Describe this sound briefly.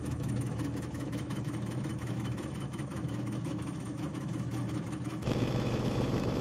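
Homemade Gingery metal lathe running under belt drive while turning a cast aluminium pulley blank, with a rapid even ticking.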